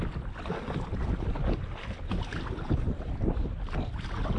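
Wind buffeting the camera microphone as a steady low rumble, with water splashing and lapping from a kayak paddle dipping in alternating strokes.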